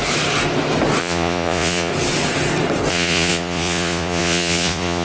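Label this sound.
squeegee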